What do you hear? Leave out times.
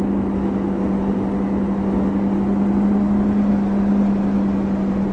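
Tow boat's engine running at a steady speed under load, a constant loud drone whose pitch wavers only slightly.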